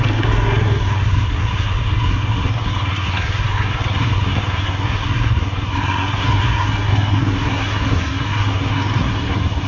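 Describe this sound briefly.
Royal Enfield Himalayan's 411 cc single-cylinder engine running at a steady throttle while riding, with the tyres on a wet, muddy unpaved road.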